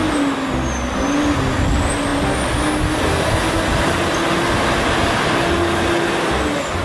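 Large multi-axle Terex all-terrain mobile crane driving along a road. Its diesel engine runs steadily under a wavering engine note, with heavy road and tyre noise and a faint high whine that rises and falls.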